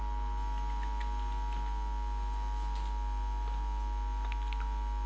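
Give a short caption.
Steady electrical mains hum from the recording setup, with a few faint, scattered clicks.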